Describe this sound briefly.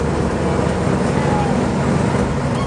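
Fire engine's diesel engine and road noise heard inside the cab while driving, a steady low drone, with faint voices in the background.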